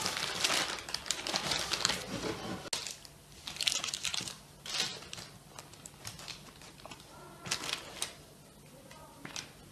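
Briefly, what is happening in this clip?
Crinkling and rustling of wrapping being handled, in irregular bursts.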